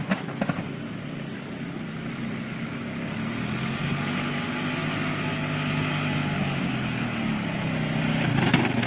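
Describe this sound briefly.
ATV engine running and rising and falling in pitch as the quad pushes snow with a front-mounted plow blade, with a scraping hiss from the blade and a few sharp knocks.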